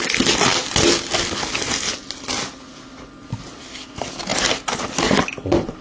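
Plastic shrink wrap being torn and crumpled off a box of baseball cards: a quick run of crackly rips and sharp crinkles, a short lull about two and a half seconds in, then more ripping and crinkling near the end.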